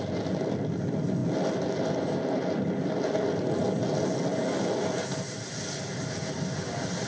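Boat under way: a steady engine drone mixed with the rush of water churning along the hull, with a hiss that swells a little about two-thirds of the way through.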